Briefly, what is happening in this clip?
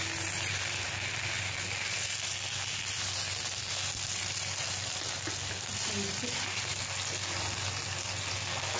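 Cornflour-coated potato tikkis sizzling as they fry in a pan, a dense steady sizzle with a few light clicks of a utensil.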